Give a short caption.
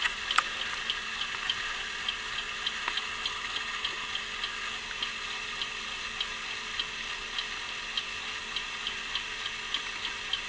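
Antique officer's alarm clock ticking steadily, its balance wheel and spiral hairspring escapement giving a fast, even run of small ticks.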